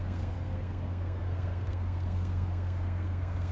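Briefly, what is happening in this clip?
Steady low drone of a ship's engines.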